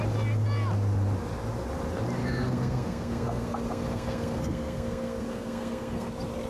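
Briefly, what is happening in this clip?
Steady engine drone of a motorized water craft, with wind and spray noise.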